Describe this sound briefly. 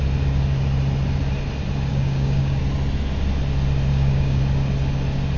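Convair 580's two Allison turboprop engines and propellers droning steadily at approach power on final, heard inside the cockpit, with a low hum that slowly swells and fades.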